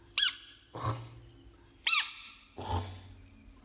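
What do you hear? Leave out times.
Bullfrogs giving distress calls as they are prodded: four sharp squeaks that each fall steeply in pitch, each followed a moment later by a lower, rough croak.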